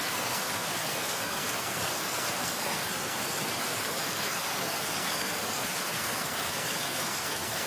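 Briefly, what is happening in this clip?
Heavy rain falling steadily, an even hiss with no single drops or rhythm standing out.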